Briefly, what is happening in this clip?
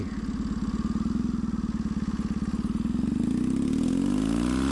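Triumph Thruxton's parallel-twin engine pulling away and accelerating, its revs climbing and dropping with each gear change, several times.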